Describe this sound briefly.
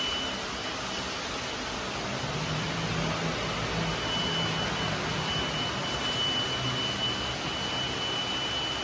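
Factory machinery running.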